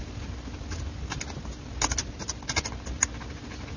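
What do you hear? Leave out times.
Guinea pig chewing crisp sweet pepper: irregular clusters of small, sharp crunches and clicks.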